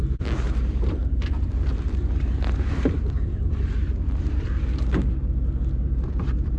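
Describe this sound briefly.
An engine idling steadily, with scattered knocks, clicks and rattles of a ratchet strap being handled in a plastic-lined truck bed.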